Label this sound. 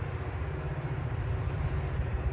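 engine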